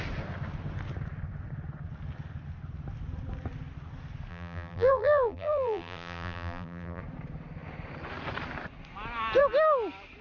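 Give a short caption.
Mountain bike rolling fast down a rough gravel trail, with wind buffeting the action camera and the bike clattering over the stones.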